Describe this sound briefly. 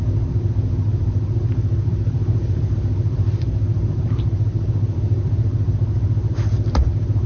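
Steady low hum.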